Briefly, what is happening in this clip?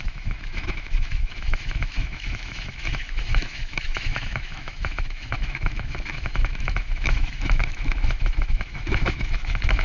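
Mountain bike descending a rough dirt trail: rushing wind on the body-mounted camera, tyre noise, and the bike knocking and rattling over bumps.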